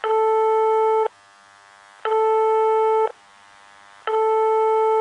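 Telephone disconnect tone after a call is hung up: three steady beeps, each about a second long with a second of silence between.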